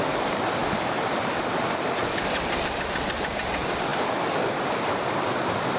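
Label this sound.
motorcycle engine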